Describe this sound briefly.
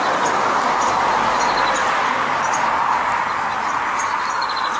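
A pigeon cooing in long runs of low, repeated notes, over thin high chirps from small garden birds at the feeders.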